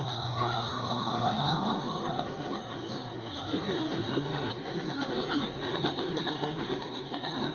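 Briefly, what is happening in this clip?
Pakistan Railways GEU-40 diesel-electric locomotive running up.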